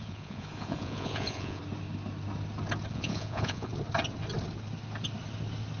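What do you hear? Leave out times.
Car engine running at low road speed, heard from inside the cabin, with a steady hum and road noise.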